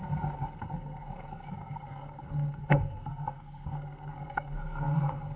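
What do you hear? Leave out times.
Steady rush of wind and water past a sailboat's hull under spinnaker, with scattered sharp clicks and knocks from deck hardware and lines as the crew jibes the spinnaker.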